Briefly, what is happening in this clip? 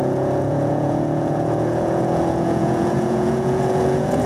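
2018 Camaro SS 1LE's 6.2-litre V8 under hard acceleration on track, heard from inside the cabin.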